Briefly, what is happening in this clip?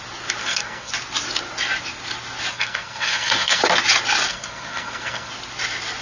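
Cardstock rustling and crackling as fingers handle and press paper cupcake cut-outs into a pop-up box card, in short scattered scrapes.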